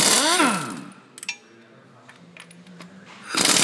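Air impact wrench hammering loose the 18 mm nuts on an engine mount's studs: two rattling bursts. The first ends about half a second in with a whine that rises and falls as the tool spins free, and the second starts near the end.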